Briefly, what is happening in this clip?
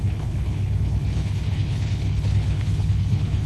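Norfolk Southern train approaching.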